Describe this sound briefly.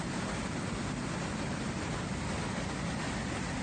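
Storm-swollen mountain creek in flood: fast, muddy water carrying sediment rushes over a rocky ford. A loud, steady rush with a deep low rumble.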